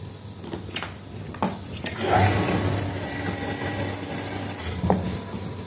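Kittens scuffling on a cardboard box: faint scratching and scrabbling of claws on cardboard, with a few sharp taps and a busier patch of scratching about two seconds in.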